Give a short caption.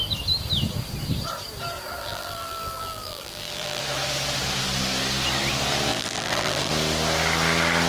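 Outdoor ambience with small birds chirping over a low rumble.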